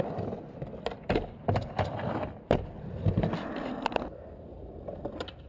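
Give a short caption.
Skateboard wheels rolling on concrete and asphalt, with sharp clacks from tail pops and board landings. The rolling stops and starts abruptly several times.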